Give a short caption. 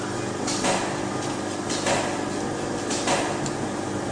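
Cardboard coaster discs being handled and pressed by hand on a cutting mat.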